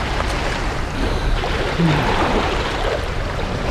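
Steady rushing noise of wind and small waves washing against the shoreline rocks.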